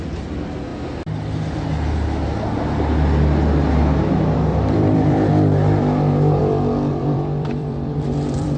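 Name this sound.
engine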